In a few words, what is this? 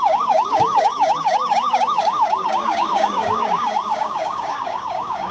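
fire alarm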